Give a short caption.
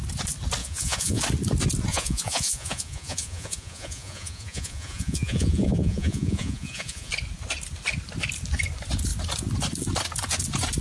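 Horse cantering on a longe line, its hooves beating repeatedly on sandy arena footing.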